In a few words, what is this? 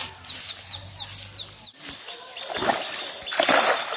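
cast net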